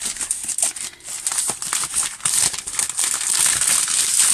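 Plastic poly mailer bag crinkling and rustling in irregular crackles as hands pull its cut opening apart.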